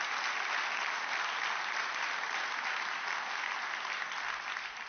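Large audience applauding steadily, the clapping starting to fade at the very end.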